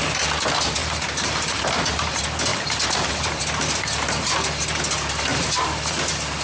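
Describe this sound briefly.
International Harvester 46 square hay baler running under power with hay being fed in.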